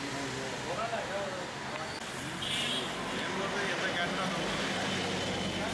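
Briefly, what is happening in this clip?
Indistinct voices over street traffic.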